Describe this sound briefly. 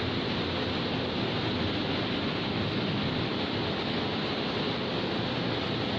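PP hollow sheet extrusion line running: a steady, even machine noise with a faint low hum in it and no distinct knocks or changes.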